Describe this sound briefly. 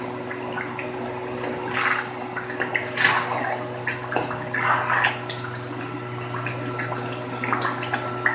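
Beef karahi curry sizzling and bubbling in a steel karahi as it is fried down (bhuna), while a wooden spoon stirs it. Irregular scrapes and spatters rise over a steady low hum.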